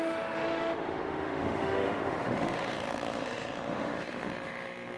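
Small-displacement supersport racing motorcycles (300–400 cc) running at high revs on the circuit, several engines heard at once, their pitch rising and falling. The sound changes abruptly about a second in.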